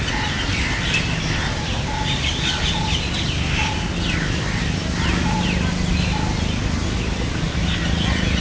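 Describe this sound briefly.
A chorus of many small birds chirping and singing, dense short high calls and quick falling notes overlapping throughout, over a low steady rumble.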